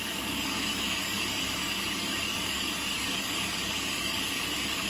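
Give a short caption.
Food processor motor running steadily at speed, churning a thin liquid batter of eggs, coconut milk and pandan juice.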